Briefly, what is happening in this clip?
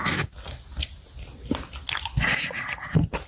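Close-miked chewing of chocolate sponge cake with chocolate cream: irregular soft, wet mouth clicks and smacks, with a couple of brief pauses.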